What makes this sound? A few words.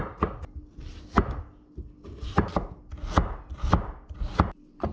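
knife chopping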